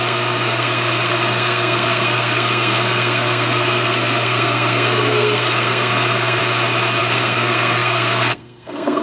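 Metal lathe running, its spindle turning as a carbide-insert tool takes a light facing cut to bring a small shim washer down to size: a steady machine hum. It cuts off suddenly about eight and a half seconds in, followed by a light knock or two.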